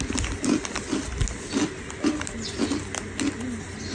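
Crunchy puffed snack curls being bitten and chewed close to the microphone: a run of sharp crunches, about three or four a second.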